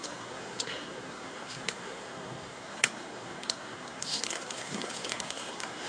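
Backing liner being peeled off foam adhesive tape strips: a few faint ticks, the sharpest about halfway through, and a soft rustle a little later.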